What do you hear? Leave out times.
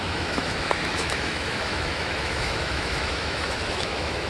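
Steady rushing of a small creek's running water.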